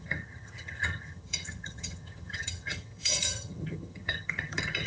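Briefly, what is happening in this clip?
Metal scissors clicking and scraping on the screw at the centre of a tempered glass pot lid, with small clinks of metal on glass, as the lid handle is screwed on by hand. Irregular taps, with a few sharper clicks.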